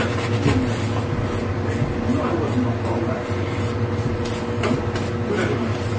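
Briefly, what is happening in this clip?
Shaving brush bristles scrubbing lather over a stubbled face: a soft, continuous scratchy rubbing made of many quick strokes.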